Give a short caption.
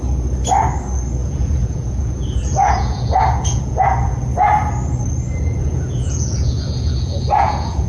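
A dog barking in short runs of two to four barks, with brief pauses between runs, over and over.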